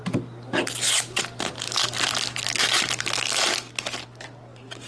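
Foil wrapper of a hockey card pack crinkling as it is opened by hand and the cards are pulled out. The crackling runs for about three seconds and stops about four seconds in.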